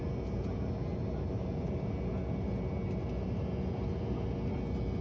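Steady roar of a jet airliner in flight heard from inside the passenger cabin: engine and airflow noise, with a faint steady high whine above it.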